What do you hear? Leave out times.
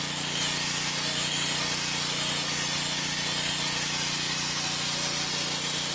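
Pressure washer with a wet sandblasting attachment blasting water and sand onto a rusty steel cement mixer frame, stripping paint and rust to bare metal: a steady spray hiss with a steady low hum underneath.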